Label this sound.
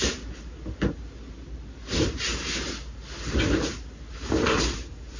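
taps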